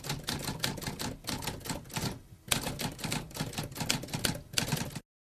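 Typewriter typing: rapid clacking key strikes with a short pause about two and a half seconds in, stopping abruptly about five seconds in.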